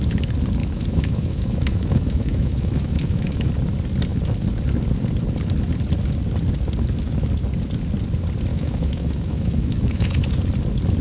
Soundscapes > Nature
Burning Bag of Pinecones
A recording of a bag of pinecones burning atop a wood fire in a brick fireplace. Equipment: Pair Omnidirectional Clippy EM272 Microphones.
Wind, Field-Recording, fire, Atmosphere, Leaves, Park, Ambient, pinecones